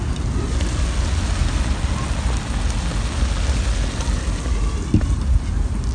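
Onions sizzling and simmering in a clay tagine over a wood fire, a steady hiss. A single light knock about four and a half seconds in as the clay lid is set back on.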